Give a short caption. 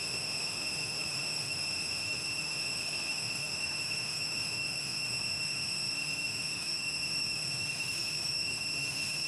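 Insects droning in a steady, high-pitched, unbroken tone that does not change.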